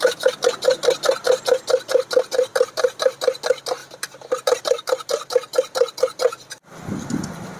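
Eggs being beaten by hand with a thin utensil in a plastic jug: quick, even taps against the jug's side, about five a second, each with a hollow knock. The beating stops about seven seconds in, giving way to a softer steady noise.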